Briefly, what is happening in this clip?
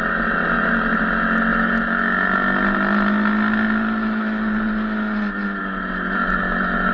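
Dirt bike engine running while riding, its pitch rising and falling with the throttle.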